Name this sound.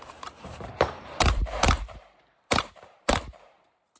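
pistol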